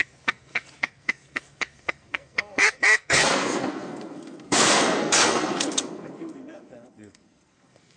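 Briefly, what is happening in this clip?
Ducks quacking continuously, many calls in quick succession.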